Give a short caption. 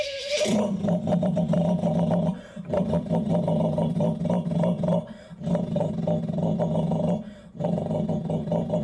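A man's mouth imitation of a 1968 Chevrolet V8 with Pro Comp cam, Hooker headers and a Holley four-barrel carburetor, voiced into stacked plastic buckets.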